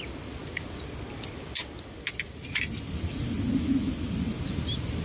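A handful of small, sharp clicks and taps, about six in two seconds, from hands working at fishing tackle after a catch, followed by a faint low rumble.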